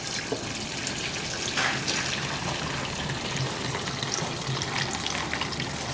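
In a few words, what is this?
pouring water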